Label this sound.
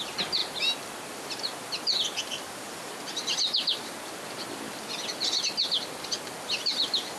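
hummingbird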